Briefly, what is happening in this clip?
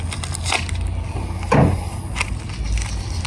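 Crackling and rustling of plastic packaging as a small part is unwrapped by hand.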